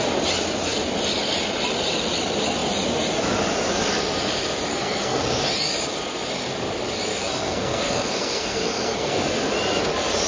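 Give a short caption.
Radio-controlled drift cars sliding on an indoor track: a steady hiss of tyres skidding.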